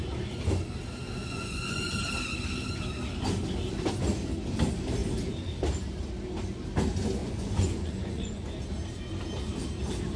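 Trains running close side by side, including an electric multiple-unit local: steady rumble of steel wheels on rail with irregular sharp knocks over rail joints. A brief high-pitched tone sounds about one and a half seconds in.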